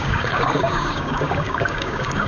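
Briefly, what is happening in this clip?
A scuba diver's regulator breathing, recorded underwater.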